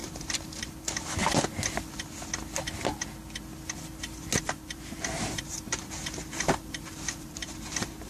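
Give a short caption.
Scattered clicks and rustling from a recording phone being handled in a parked car's cabin, over a faint steady hum.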